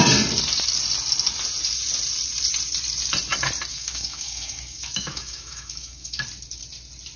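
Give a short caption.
Fat and garlic butter sizzling in a hot cast-iron skillet as a T-bone steak comes off the heat.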